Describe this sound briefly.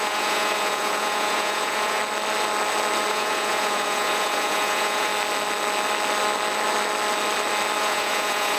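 RC model plane's motor and propeller running at a steady speed, heard through a camera mounted on the plane in flight: a constant whine of several steady pitches over rushing wind noise.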